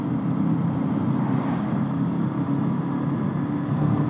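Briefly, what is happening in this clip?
Motorcycle engine running under way at town speed, its pitch stepping up and down with the throttle, over a steady rush of riding wind.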